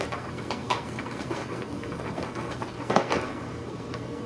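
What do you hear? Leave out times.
Metal knife and fork cutting steak in a black takeout container: scattered scrapes and clicks, a few of them sharper, over a faint steady hum.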